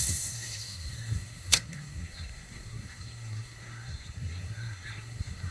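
Outdoor pond-side ambience: an uneven low rumble of wind on the microphone, with a brief hissing burst at the start, a sharp click about two seconds in, and faint short high chirps in the latter half.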